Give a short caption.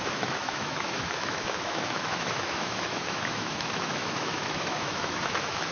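Steady light rain falling on garden foliage and paving: an even hiss with scattered tiny drop ticks.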